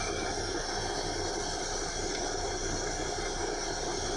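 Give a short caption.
A sharp click as the steam turbine's start button is pressed.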